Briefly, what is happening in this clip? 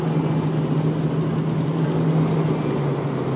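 Vehicle engine running steadily, heard from inside the cab, with a low hum that fades out and comes back several times.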